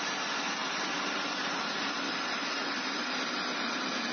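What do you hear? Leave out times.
Uchiha UC 255 900-watt circular saw with a 7¼-inch blade running under load, ripping lengthwise through a 2-inch-thick wooden beam.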